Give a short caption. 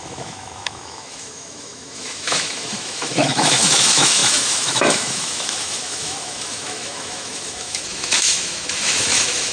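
Dry bamboo leaves and twigs rustling and crackling as a baby macaque scrambles and climbs through the leaf litter, with a few sharp snaps.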